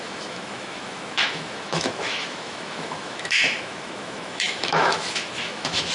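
Light handling noises of satin ribbon and a needle being worked by hand: a scattering of short clicks and brief rustles, the sharpest a little past four and a half seconds in.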